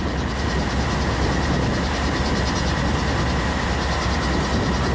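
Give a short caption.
CSX GE diesel-electric locomotive idling while standing still.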